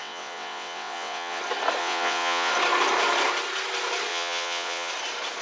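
Train running along the track, heard from inside the carriage: a rushing rattle of wheels on rails that swells about two and a half seconds in, with thin steady squealing tones and a few sharp clicks.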